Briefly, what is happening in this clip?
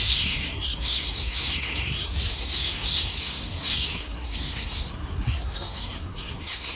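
Common starlings chattering: many short, overlapping calls with no break, over a low rumble.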